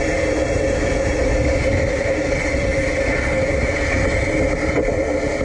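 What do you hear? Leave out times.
Electric tram running slowly, heard from its roof: a steady mechanical hum over a low rumble.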